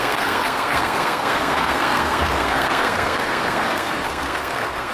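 Audience applauding, many hands clapping, slowly dying down.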